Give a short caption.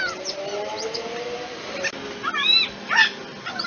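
Bird chirps.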